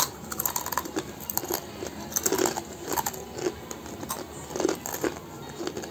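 Two children chewing and crunching spicy red snack sticks, in irregular soft crunches.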